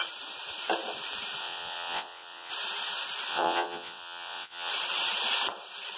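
Shallots, drumstick pieces and green chillies sizzling steadily in hot oil in an aluminium pan, with a few short clinks and scrapes from a steel spoon stirring. Tomato pieces go in partway, and the sizzle dips and then picks up again.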